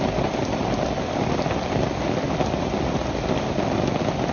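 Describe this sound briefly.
Steady rain falling on tree leaves and puddled ground, with the patter of scattered single drops.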